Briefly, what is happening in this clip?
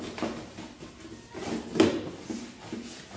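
Clear plastic refrigerator trays being dunked and rinsed in a basin of water and scrubbed: irregular water splashing and sloshing with hollow plastic knocks and rattles.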